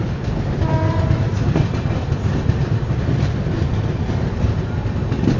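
Passenger train rolling slowly into a station: a steady low rumble from the wheels and running gear, with scattered clicks over the rail joints. A brief tone sounds about a second in.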